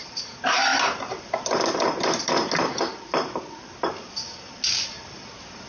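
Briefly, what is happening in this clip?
Screwdriver turning Torx screws out of a desktop hard drive's metal top cover.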